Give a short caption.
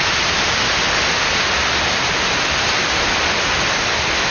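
Steady rain falling, a continuous even hiss with no change in strength, broken by a few brief sharp ticks.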